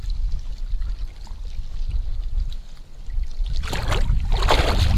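Water splashing briefly about four seconds in as a hand-held striped bass is released and kicks away, over a steady low rumble.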